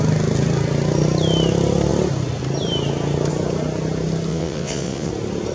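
A motor vehicle engine running steadily nearby, a low hum that eases off a little under two and a half seconds in. Two short high falling whistles sound about a second and a half apart, and there is a single sharp click near the end.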